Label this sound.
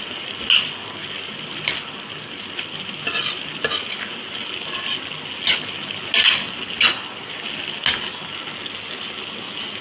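frying pan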